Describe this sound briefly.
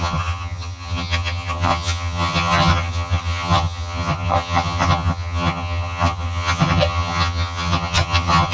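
Skis scraping and chattering over hard-packed groomed snow during a descent, surging with each turn and broken by many sharp clicks and knocks, picked up by a camera strapped to the skier's chest.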